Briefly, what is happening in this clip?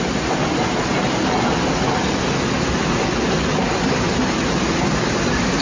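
Torrential rain and rushing floodwater.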